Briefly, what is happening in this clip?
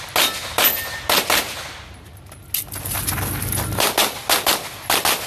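Handgun fired rapidly in strings of quick pairs of shots, with brief pauses between strings.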